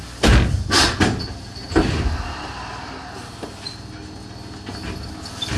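Entetsu electric train's sliding passenger doors closing: two heavy thuds about half a second apart, a third about two seconds in, and a softer one near the end.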